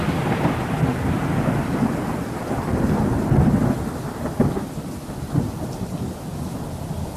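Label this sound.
thunder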